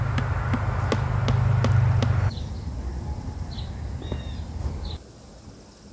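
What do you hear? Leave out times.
Dry leaves and twigs catching fire in a steel fire pit.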